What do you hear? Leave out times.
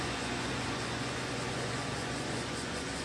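Tenryū Hamanako Railroad TH2100 diesel railcar idling.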